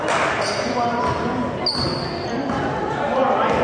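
Basketball game in a gym: voices of players and spectators echoing in the hall, with a ball bouncing on the hardwood floor and a brief high-pitched squeal about two seconds in.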